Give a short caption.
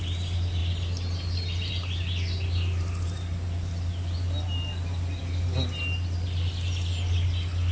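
Small birds chirping and trilling in short, scattered calls over a steady low hum.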